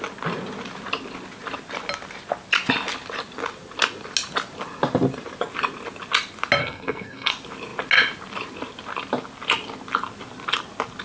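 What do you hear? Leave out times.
Close-miked chewing of fried pork belly: irregular moist mouth clicks and small crunches. One sharper click stands out late on.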